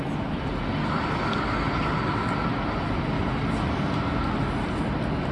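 Steady low rumble of city street ambience and distant traffic, with a faint steady whine from about a half to four and a half seconds in.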